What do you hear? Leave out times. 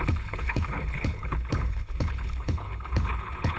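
Wind buffeting a yacht-mounted action camera's microphone in a heavy rumble, with rushing water and spray as the heeled racing yacht drives through the waves.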